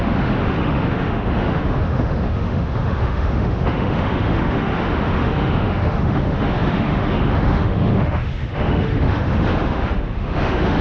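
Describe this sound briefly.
Loud, steady wind buffeting the microphone of a moving rider.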